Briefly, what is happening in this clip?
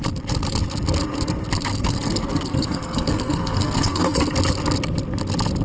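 Handlebar-camera ride noise from a Specialized Rockhopper Pro mountain bike descending a dirt singletrack: the tyres rumble over the dirt and the bike rattles.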